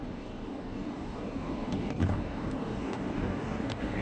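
Steady running noise of a car heard from inside its cabin, with a few soft knocks about halfway through.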